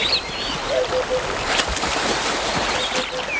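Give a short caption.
Outdoor natural ambience: birds chirping with short, quick calls over a steady hiss, with a short low pulsed call now and then and a few sharp clicks.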